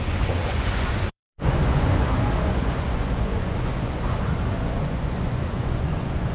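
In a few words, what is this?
ambient noise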